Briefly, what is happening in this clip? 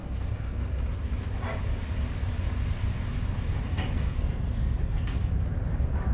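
Steady low rumble of a cruise ship under way in a heavy sea, with a few faint clicks and creaks scattered through it.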